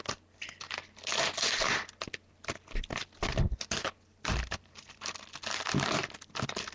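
Padded paper mailer envelope being torn open and handled: a string of irregular tearing and crinkling bursts.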